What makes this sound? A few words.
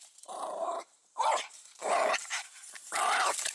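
dog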